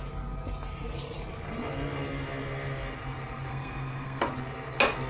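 Titan 25T CNC press brake running with a steady hum as it bends a flat steel test piece, with a small click and then a sharp metallic clack about five seconds in.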